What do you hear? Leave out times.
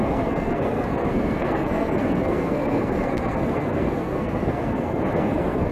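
Wind rushing over the microphone of a camera mounted on a moving bicycle: a steady, loud, low rushing noise with no breaks.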